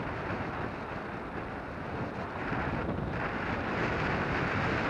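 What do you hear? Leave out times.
Wind from the ride buffeting the microphone of a camera on an electric mountain bike moving along a sandy dirt road, rising and falling in gusts, with a few brief knocks as the bike rolls over the rough ground.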